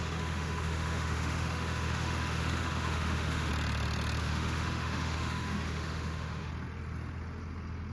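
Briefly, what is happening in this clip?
A farm tractor's diesel engine runs steadily under load while pulling a tillage implement across soft soil, a continuous low hum.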